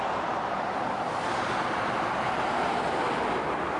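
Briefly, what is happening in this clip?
Steady motorway traffic: continuous tyre roar from cars and heavy lorries at speed, under a low engine hum from the lorries.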